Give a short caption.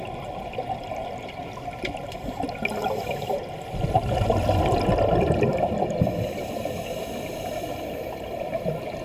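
Scuba divers breathing through regulators underwater.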